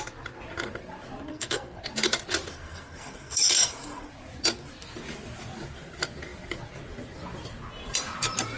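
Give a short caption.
Scattered metal clicks and clinks of hand tools and bolts as the alternator cover of a Honda Wave S100 engine is fitted and bolted down with a T-handle socket wrench.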